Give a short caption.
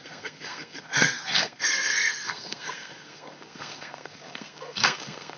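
A Rottweiler and a black Labrador play-wrestling in snow: several short bursts of heavy dog breathing and snorting, mixed with the scuffle of bodies rolling in the snow.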